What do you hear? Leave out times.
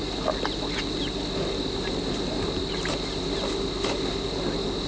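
A greater one-horned rhinoceros grazing, with scattered short rustles and crunches of grass being torn and chewed.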